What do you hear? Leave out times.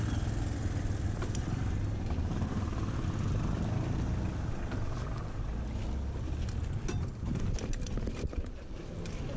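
Wind rushing over the microphone of a camera worn by a cyclist riding a mountain bike along a road, with scattered sharp clicks and rattles.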